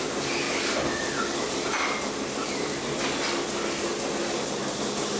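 Milking parlour machinery running: a steady hiss and hum from the milking system, with scattered metallic clinks and clatter.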